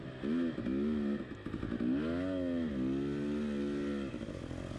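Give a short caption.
Dirt bike engine pulling steadily under load up a steep grassy hill climb.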